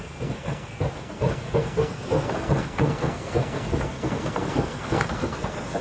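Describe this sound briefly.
Narrow-gauge steam tank engine (a 1927 Vulcan 0-4-0T) working with its cars.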